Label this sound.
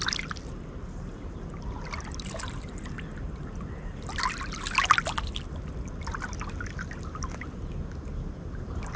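lake waves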